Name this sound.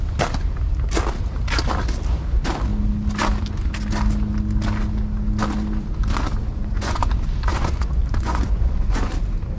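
footsteps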